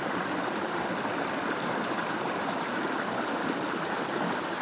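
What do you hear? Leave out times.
Shallow rocky stream rushing steadily over and between stones.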